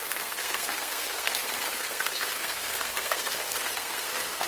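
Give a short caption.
Steady rain falling: an even hiss with scattered sharp drop ticks.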